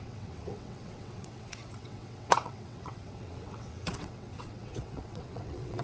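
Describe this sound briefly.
Kitchen items being handled on a counter: a wooden honey dipper, a glass honey jar and its plastic container tapping, knocking and clinking against each other, the counter and a ceramic mug, in separate sharp clicks, a few of them ringing briefly.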